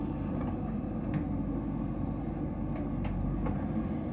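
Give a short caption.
JCB 3DX backhoe loader's diesel engine running steadily as the backhoe arm loads soil into a tipper truck.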